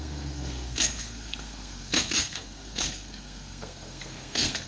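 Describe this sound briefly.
Compressed air hissing out of a hose-fed air gun in blasts.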